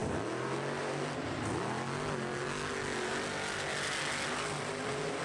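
Monster truck engine at full throttle, revving hard, its pitch rising and falling with the throttle as the truck races down the track.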